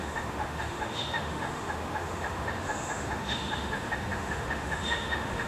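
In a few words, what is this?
woodpecker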